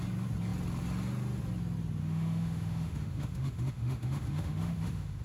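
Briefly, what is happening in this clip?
1968 Ford Mustang Sprint Coupe cold-started on a jump pack.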